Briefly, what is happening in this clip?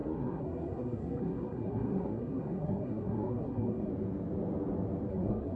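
Great Planes Rifle RC model airplane flying overhead.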